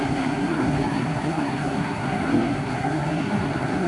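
Maxxi Bimo 102 combine harvester with a corn header running steadily as it works through standing corn: an even engine and machinery drone.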